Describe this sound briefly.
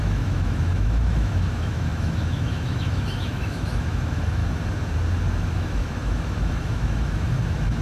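Steady low rumble of outdoor background noise.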